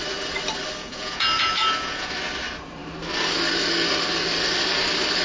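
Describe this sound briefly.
Forge blower running steadily with a constant low hum and air rush.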